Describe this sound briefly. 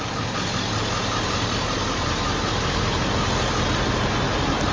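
Motor vehicle engine idling steadily.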